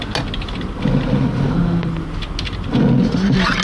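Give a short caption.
Scattered clicks and knocks from a vintage Yashica Mat-124 G twin-lens reflex camera being handled and turned over on a counter.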